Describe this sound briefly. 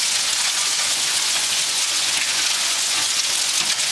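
A hailstorm: hail and rain pelting a patio and the house in a steady, dense crackling hiss.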